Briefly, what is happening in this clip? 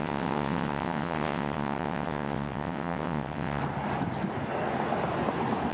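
Steady street traffic noise, with people talking in the background.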